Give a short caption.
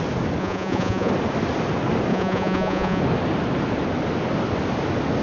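Sea surf breaking and washing ashore: a steady rushing roar of waves with no distinct single crash.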